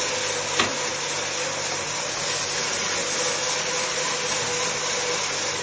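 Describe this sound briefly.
Electric pedestal fan running with a steady whir and hum, with a few faint clicks of a pig eating from its bowl.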